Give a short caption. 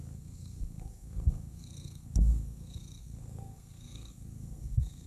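Tabby cat purring steadily, a low continuous rumble.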